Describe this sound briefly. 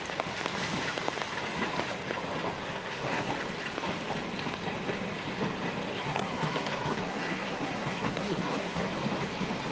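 Steady rain falling, with scattered sharp drop ticks.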